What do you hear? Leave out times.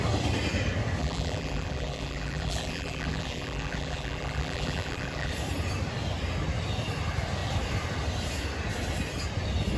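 Florida East Coast Railway intermodal freight cars rolling past close by: a steady, loud rumble of steel wheels on the rails.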